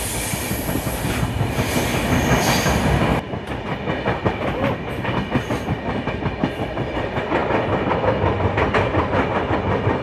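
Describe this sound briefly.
Passenger express train running on the rails, heard from on board: a steady rumble with the wheels clicking over rail joints.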